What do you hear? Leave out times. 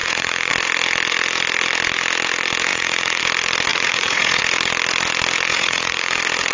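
Cordless half-inch drive impact wrench, a Makita-battery clone, hammering steadily in reverse on a 3/8 by 12 inch bolt sunk in a log. The bolt does not break loose.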